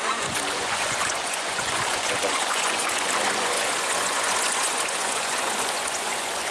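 Steady rush of river water, with many small splashes.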